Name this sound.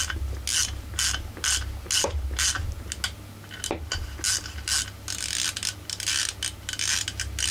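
ratchet wrench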